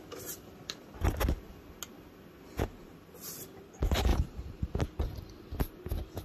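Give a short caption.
Hard plastic toy train pieces being handled, turned and snapped together into a combined robot: a steady run of irregular clicks and clacks.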